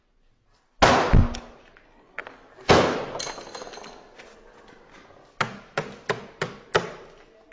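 Hard blows from a hand striking tool: two loud cracks about two seconds apart, the first leaving a brief low ring, then five quick sharp strikes in a row near the end.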